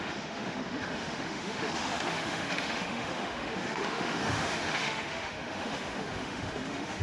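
Ice hockey skates scraping and hissing on the ice, with a few scattered clicks of sticks and puck.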